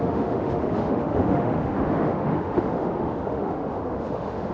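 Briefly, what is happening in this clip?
Steady wind rush on the microphone with road noise from an electric unicycle rolling along a tarmac path at cruising speed.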